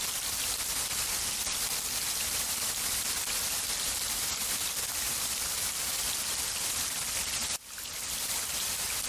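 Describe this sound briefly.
Steady rain patter, an even hiss flecked with tiny drop ticks.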